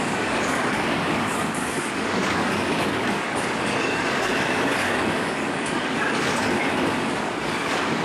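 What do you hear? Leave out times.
Freight train's double-stack container well cars rolling past close by: a steady rumble of steel wheels on rail with rhythmic clickety-clack.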